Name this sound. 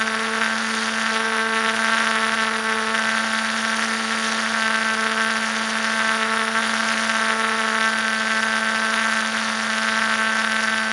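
model airplane motor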